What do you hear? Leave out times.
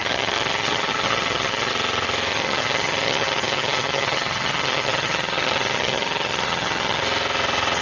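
Microcosm M12 miniature gas engine running steadily with a fast, even mechanical clatter.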